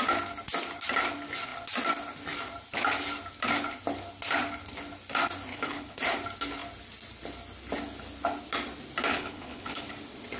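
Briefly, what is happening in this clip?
Peanuts frying in mustard oil in a non-stick kadai, with a steady sizzle.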